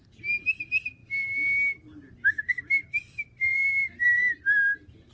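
A person whistling a string of short notes: several held steady, some warbling up and down, the last one dropping slightly lower, with brief pauses between.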